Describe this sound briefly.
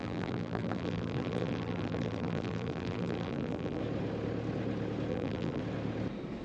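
Toyota Hilux ute's engine running steadily while driving slowly over a paddock, a low even drone with road and tyre noise.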